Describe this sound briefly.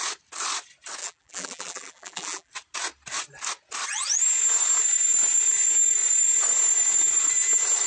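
Steel notched trowel scraping cement tile adhesive in quick repeated strokes.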